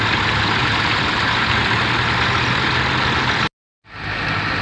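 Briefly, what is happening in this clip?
Vintage tractor engines running steadily as they pull ploughs, a low even hum under a noisy field background.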